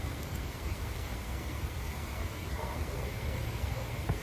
Soundscapes > Nature
Frogs, coyotes, dogs full moon 02/15/2022
Frogs and dogs and coyotes- perfect full moon night
dogs, field-recording, coyotes-full-moon